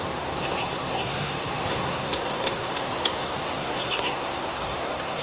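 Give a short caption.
Small songbirds chirping.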